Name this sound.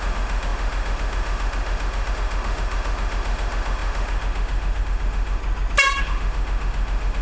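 engine drone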